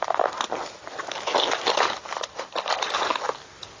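Plastic-wrapped parcel crinkling and rustling in the hands as it is torn open, a run of irregular crackles.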